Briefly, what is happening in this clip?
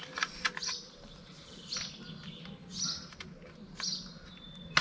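Scattered clicks and knocks of a plastic tailgate handle assembly and its bolts being handled.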